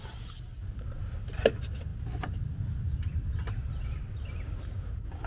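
Handling noise from work on the wiring in an AC condenser's electrical compartment: a low rumble with scattered light clicks and one sharper click about one and a half seconds in.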